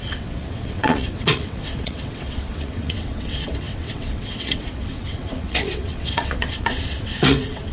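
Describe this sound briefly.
Dough being rolled out with a wooden rolling pin on a kitchen counter: small clicks and taps, with a few sharp knocks of the pin and knife against the countertop.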